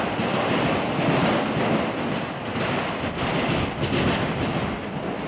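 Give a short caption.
Freight train cars rolling steadily past close by, their wheels clacking over rail joints without a break.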